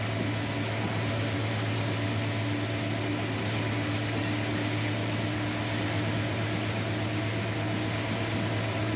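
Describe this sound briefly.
Diesel-electric locomotive running steadily under way, a loud, even low drone with the rumble of the moving train over the rails, heard from close beside the locomotive.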